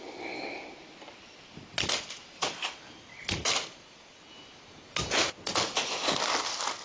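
Machete blade chopping and trimming a thin stick: sharp single strikes a second or so apart, a quick cluster of strikes a little past the middle, then crackling rustle of leaves and twigs near the end.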